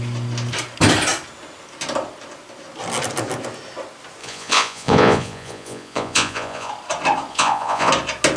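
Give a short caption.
Cordless drill-driver running in short runs, driving screws into a washing machine's frame.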